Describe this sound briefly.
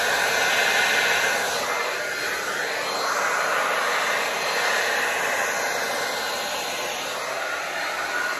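Handheld hair dryer blowing steadily on wet acrylic paint to push it across a canvas, its rush swelling and dipping as it is swept over the surface.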